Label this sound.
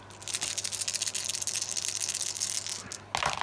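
dice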